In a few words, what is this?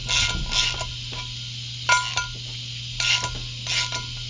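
ratchet wrench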